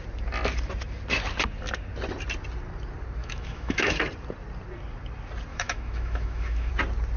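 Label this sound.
clicks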